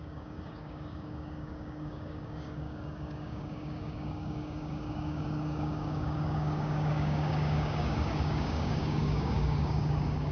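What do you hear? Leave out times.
Nissan Frontier pickup towing a small sailboat on a trailer, driving slowly toward and up close past: a steady engine hum and tyres rolling on asphalt.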